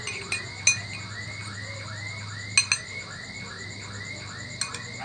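Metal spoon clinking against a ceramic bowl a few times while stirring seasoned potato cubes, with the sharpest clinks about a second and about two and a half seconds in. Behind it, a steady rhythmic chirping of about three calls a second runs on, over a low hum.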